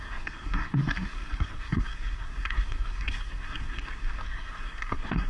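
Running footsteps on a tarmac road with sharp knocks, the loudest about once a second at first and again near the end, over a steady low rumble of movement and wind.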